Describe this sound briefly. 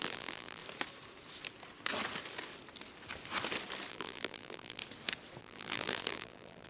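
Green coconut palm fronds being torn and stripped by hand.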